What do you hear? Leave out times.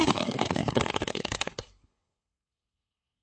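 A 1000-cracker firecracker string packed inside a DVD player going off as a rapid, continuous crackle of bangs.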